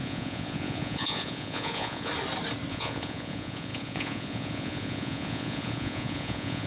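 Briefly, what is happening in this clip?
Onions and spices frying in oil in an aluminium pot, crackling, while a metal ladle stirs and scrapes against the pot.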